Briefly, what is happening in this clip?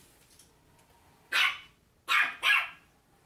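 Maltese puppy barking in fear at a toy car.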